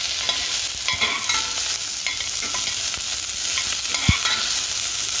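Chopped onion and garlic sizzling in hot oil in a stainless steel pot, with a utensil scraping through them and knocking once against the pot about four seconds in.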